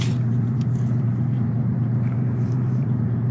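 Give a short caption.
A steady low mechanical hum that holds one pitch throughout.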